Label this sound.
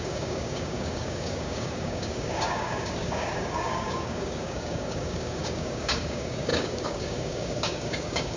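frying fish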